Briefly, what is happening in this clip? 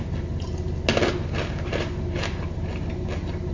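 A thin clear plastic tub of wasabi-coated peanuts being handled.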